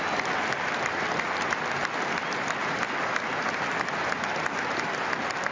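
Large arena crowd giving a standing ovation: dense, steady applause that does not let up.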